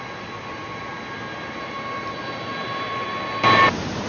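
KC-10 Extender tanker's turbofan engines at taxi: a steady, distant jet hiss with a thin high whine. Near the end a short, louder rush of noise cuts in and the whine stops.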